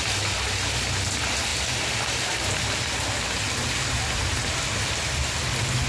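Steady heavy rain falling on a cobbled street and the surfaces around it, a dense even hiss with scattered drop ticks. A low rumble runs underneath and grows stronger near the end.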